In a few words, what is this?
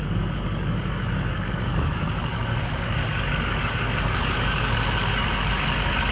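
diesel engine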